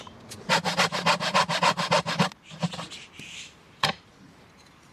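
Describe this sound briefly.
Traditional wooden bow saw cutting through a wooden board by hand, quick back-and-forth strokes in several long bursts with short pauses between.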